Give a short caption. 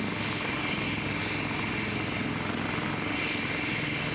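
HAL Light Combat Helicopter's twin Shakti turboshaft engines and rotors running steadily while it taxis on the ground: a steady high turbine whine over a chopping rotor beat.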